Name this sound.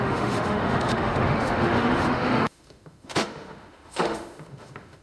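traffic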